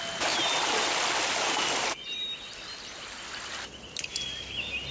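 Shallow stream water running over a pebble bed. The rush is loud for the first couple of seconds, then drops to a gentler, steady flow.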